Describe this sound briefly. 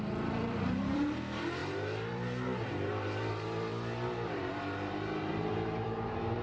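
Ford Mustang launching down a drag strip at full throttle.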